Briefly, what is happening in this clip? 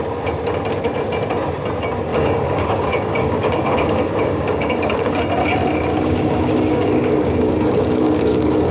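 Motorised sugarcane crusher running steadily, its rollers grinding stalks of cane.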